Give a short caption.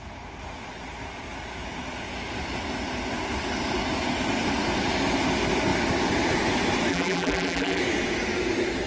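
EN57AL electric multiple unit passing at speed, its wheels running on the rails.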